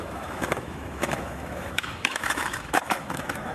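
Skateboard wheels rolling on concrete with a steady low rumble and scattered sharp clacks of the board. A little past the middle the rolling rumble stops for about half a second and comes back with a loud clack as the board lands again.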